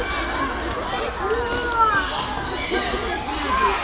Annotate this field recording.
Sounds of the Neufbois school, where children are playing.